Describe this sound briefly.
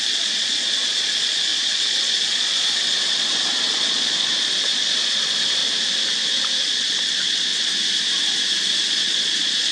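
Steady, high-pitched drone of an insect chorus, running without a break at an even level.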